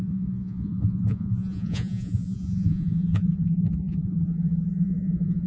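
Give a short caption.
An engine running steadily with a low hum.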